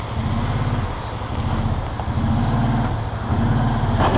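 Kawasaki Teryx 800 side-by-side's V-twin engine revving in repeated surges as it strains to climb a rock it is hung up on, with a brief scraping burst near the end.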